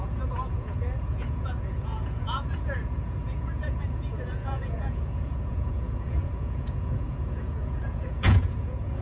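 LAFD rescue ambulance idling with a low steady rumble, a faint steady high tone over it and scattered faint voices; about eight and a half seconds in, one loud slam as a rear door of the ambulance is shut.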